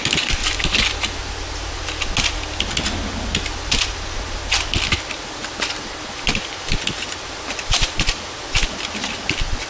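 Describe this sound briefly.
Typing on a computer keyboard: irregular runs of keystrokes with short pauses between them, over a faint steady low hum.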